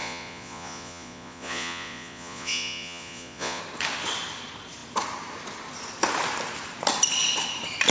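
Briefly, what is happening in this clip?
Tennis rally on an indoor hard court.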